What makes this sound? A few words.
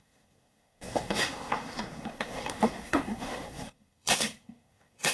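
nail gun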